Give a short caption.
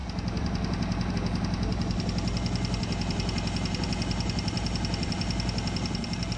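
Air-cooled motorcycle engine idling steadily just after a cylinder head gasket repair, running in a way the mechanic judges sounds good.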